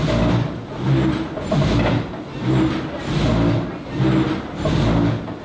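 Wind-powered sawmill's frame saw: a set of vertical blades driven up and down by a crankshaft, rasping through a log in a steady rhythm of strokes, with the wooden mill vibrating under the cutting arm. Its cutting speed rises and falls with the wind.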